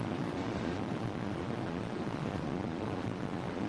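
Steady rushing noise of a Kyushu Shinkansen 800 series train standing at the platform, its equipment running while stopped.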